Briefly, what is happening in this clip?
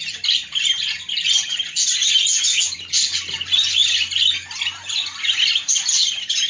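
A group of budgerigars chattering and chirping without a break, many quick high chirps overlapping.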